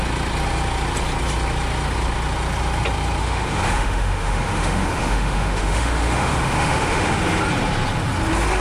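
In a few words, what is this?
truck engine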